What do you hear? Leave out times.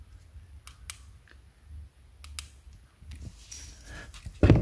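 Handling noise: a few faint clicks.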